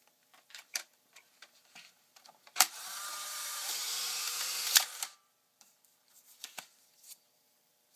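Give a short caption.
Polaroid Supercolor 635 CL instant camera being handled: scattered plastic clicks and snaps as the film door is opened and shut.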